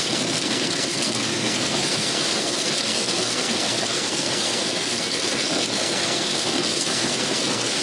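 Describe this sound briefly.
Heavy rain pelting the windshield and roof of a moving vehicle, heard from inside the cabin as a steady, dense hiss.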